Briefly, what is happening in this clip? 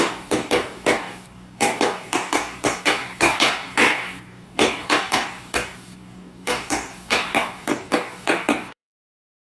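Metal spoon tapping the back of an upturned plastic ice cube tray mould on a metal baking sheet, to loosen the bath bombs inside. A few scattered knocks and rustles come first, with one sharper knock.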